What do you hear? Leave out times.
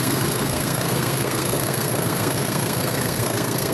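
English Electric Class 20 diesel locomotive working hard under full power, its eight-cylinder turbocharged engine running at a steady heavy beat, heard from the cab window with wind and track noise rushing past. A steady high whistle sits above the engine.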